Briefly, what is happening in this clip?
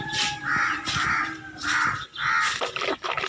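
Crows cawing repeatedly.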